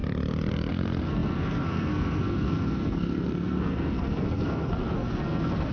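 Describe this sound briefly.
Off-road motorcycle engine running steadily, its pitch rising and falling with the throttle.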